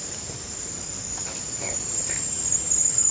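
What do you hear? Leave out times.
Crickets trilling.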